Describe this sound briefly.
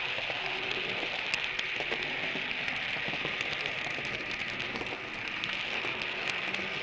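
Märklin model train running along the layout, heard from a camera riding on it: a steady hiss of wheels and motor with many small irregular clicks as it rolls over rail joints and points.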